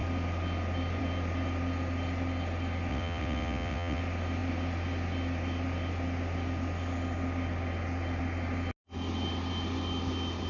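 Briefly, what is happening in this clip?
Self-propelled modular transporter's engine running steadily under load as it carries a yacht hull: a low drone with a few constant higher tones.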